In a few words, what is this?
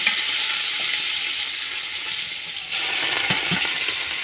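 frying vegetables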